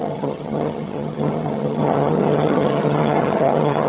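Steam locomotive pulling into a station, its rumble growing louder and stepping up about two seconds in, with a steady pitched note running through it.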